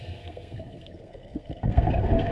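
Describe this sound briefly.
Scuba diver breathing through a regulator underwater.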